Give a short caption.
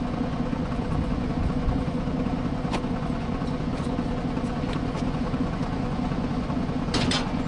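A vehicle engine idling steadily.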